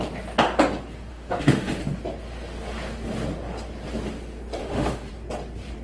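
A person walking in on a hard floor, with clacking footsteps and knocks as bags and a jacket are put down on a bed, and rustling of fabric and bag.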